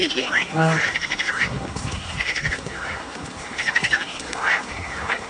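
Frogs calling over and over in rapid pulsed trills, and sheep bleating twice near the start.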